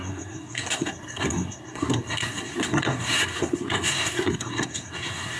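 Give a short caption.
Jars and bottles being handled and set down on wooden crate shelves: a run of irregular light knocks, clicks and clatters.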